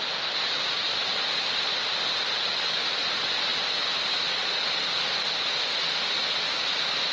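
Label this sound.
stream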